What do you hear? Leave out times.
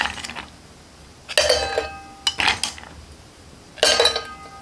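Ice cubes dropped one at a time into a stainless steel Stanley cocktail shaker and a steel cup, each landing with a clink and a short metallic ring. There are about fifteen drops.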